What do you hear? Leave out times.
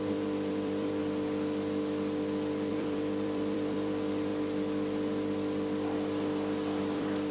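Aquarium air pump running, a steady electric hum with a faint hiss behind it.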